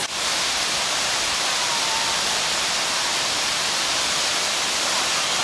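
Waterfall pouring over a rock face: a steady, even rush of falling water, cut by a very short drop-out about a third of half a second in.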